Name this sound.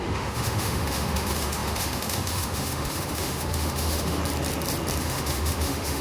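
welding arc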